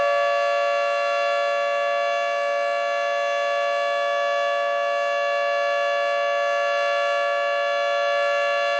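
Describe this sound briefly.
Federal Signal 3T22 three-tone outdoor warning siren sounding its steady Alert signal for a test: a loud, unbroken chord of several tones held at one pitch, with gentle swells in loudness.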